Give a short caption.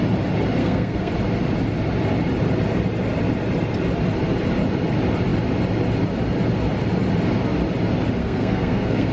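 Steady cabin noise of a Boeing 777 taxiing: its jet engines running at idle with a low hum and a continuous rumble from the wheels rolling along the taxiway.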